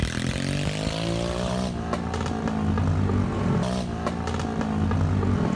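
Motorcycle engine revving up as the bike pulls away and accelerates, its pitch rising over the first two seconds and then holding, with a few sharp clicks about two and four seconds in.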